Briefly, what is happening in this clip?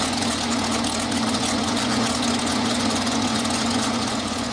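Naturally aspirated V8 of a 6,200 lb two-wheel-drive pulling truck.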